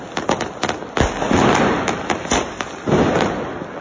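Fireworks going off: a quick string of sharp bangs and crackles, with a hissing rush between the louder reports, which come about a second in and again past halfway.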